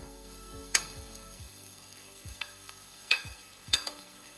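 Thick grated-zucchini batter dropping into a hot oiled frying pan, with faint sizzling and a few sharp taps of a utensil scraping the batter out of a glass bowl.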